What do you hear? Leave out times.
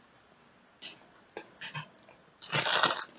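Crunching and chewing of sugar-coated Polish gingerbread.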